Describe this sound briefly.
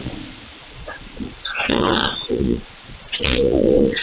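Magyar Vizsla puppies making short grumbling and whining play noises.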